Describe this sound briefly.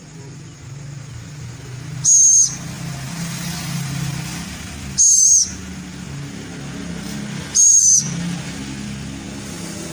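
Young scops owl (celepuk) calling.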